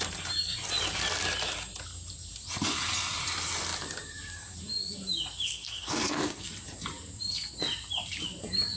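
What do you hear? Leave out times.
Eating by hand from metal bowls: short clicks, knocks and wet squelches as fingers mix watered rice and pick at a small bowl of vegetables. Birds chirp outside throughout, in short, high, quickly repeated calls.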